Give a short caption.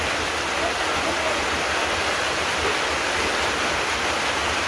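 Steady rain falling, an even hiss that keeps up without let-up.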